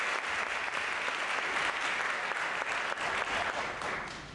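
Theatre audience applauding, a dense patter of clapping that dies away near the end.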